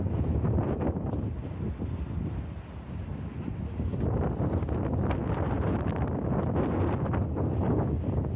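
Wind buffeting the microphone: a loud, low, gusty rumble that eases a little about two to three seconds in, then picks up again.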